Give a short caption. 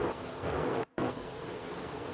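SATA compressed-air paint spray gun hissing as it sprays paint.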